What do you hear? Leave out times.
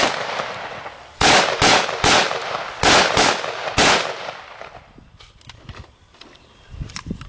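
Semi-automatic rifle fire from a WASR-10/63 AK-pattern rifle in 7.62x39mm and an AR-15 in 5.56 NATO: about thirty single shots in quick, irregular succession, each with a rolling echo.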